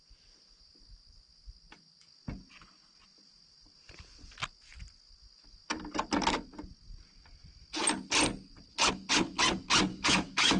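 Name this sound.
knocking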